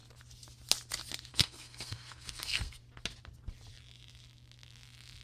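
Clear protective plastic film being peeled off a new phone, crackling and crinkling. There are sharp crackles about a second in and again a moment later, then a softer, steadier peeling hiss.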